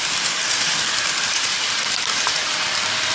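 Model JR East E259 series Narita Express train running along its track: a faint steady running hiss with a few light clicks a little over one and a half seconds in.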